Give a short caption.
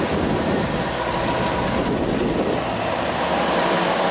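Off-road 4x4 engines running steadily while tyres churn through deep snow, with a constant noisy rush.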